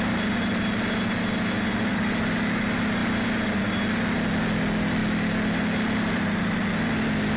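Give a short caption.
TBS Discovery quadcopter's brushless motors and propellers, heard from on board as a loud, steady hum.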